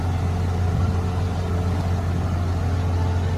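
Diesel engine of an UltraTrex amphibious pontoon excavator running steadily, a deep even hum, while the machine works its arm.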